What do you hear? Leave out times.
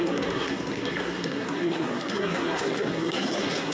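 Indistinct background voices chattering steadily, with scattered sharp clicks of casino chips being picked up and stacked on the table.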